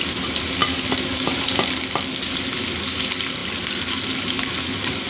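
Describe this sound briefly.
Vetki (Asian sea bass) steaks shallow-frying in oil in a nonstick pan.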